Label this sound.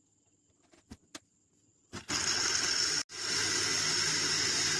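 blender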